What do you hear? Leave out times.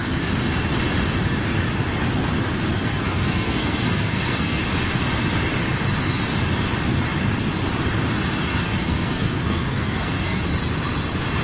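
Multirotor drone's motors and propellers whining steadily, with several high tones over a constant rush of rotor noise.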